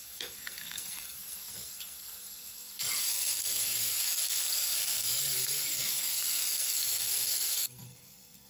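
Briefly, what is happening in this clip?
Food sizzling in a hot frying pan.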